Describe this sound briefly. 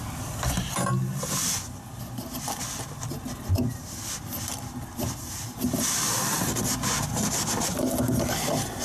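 Hand-tool work on a heater's fuel-line fittings: a cordless drill-driver and a screwdriver tightening screws and hose clips, with scattered clicks, taps and knocks of tools on metal fittings.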